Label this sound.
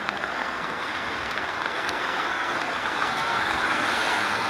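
rain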